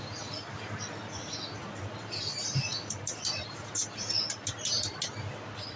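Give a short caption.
Flour being sifted through a round mesh sieve over a mixing bowl.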